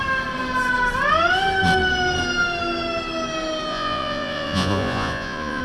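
Fire truck siren wailing: its pitch rises quickly, once just as it begins and again about one and a half seconds in, then falls slowly and steadily over the next few seconds.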